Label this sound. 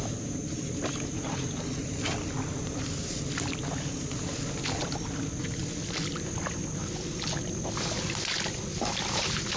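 footsteps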